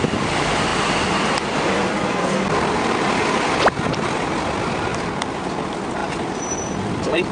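Steady city street traffic noise with background voices, and a car horn tooting.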